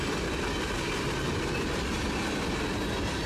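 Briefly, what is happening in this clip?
Freight train of open-top gondola cars rolling steadily past at close range: a continuous rumble of wheels on rail, with faint high-pitched wheel squeal.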